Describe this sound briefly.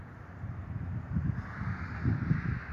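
Wind buffeting the microphone in irregular low gusts.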